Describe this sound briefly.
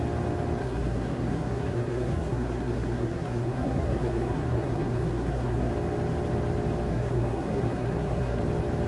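Steady machine hum with several held tones over a low rumble.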